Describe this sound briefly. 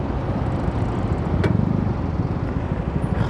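Road traffic going by, with wind buffeting the microphone.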